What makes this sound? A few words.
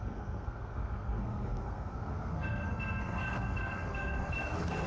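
crossing bell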